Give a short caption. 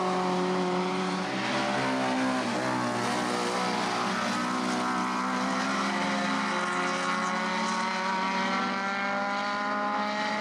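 Four-cylinder 1300 cc touring-car engines racing past one after another, revving up and down through gear changes, often several cars heard at once.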